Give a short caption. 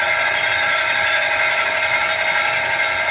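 Motorized potter's wheel running at a steady speed: a constant mechanical hum with a steady whine of several fixed tones that never changes in pitch or level.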